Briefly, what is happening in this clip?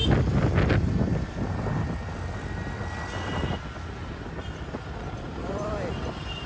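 Riding a two-wheeler through city traffic: steady engine and road noise, with vehicle horns honking several times.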